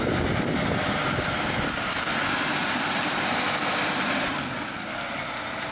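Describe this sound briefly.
Heavy diesel engine running under load as a tractor drags a loaded dump truck out of a soft field, steady in pitch.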